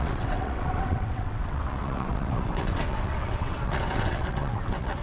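Steady low rumble of riding a bicycle with a GoPro through city traffic: wind and road noise on the camera's microphone, with passing cars. From about two and a half seconds in, a run of quick clicks and rattles comes in over it.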